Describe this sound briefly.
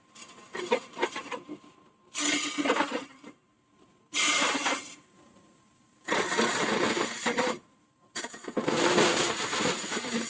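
Hollowing tool cutting inside a spinning holm oak hollow form on a wood lathe, heard as scraping cuts. Quick short strokes come first.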